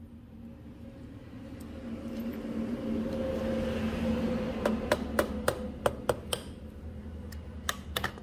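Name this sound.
impact wrench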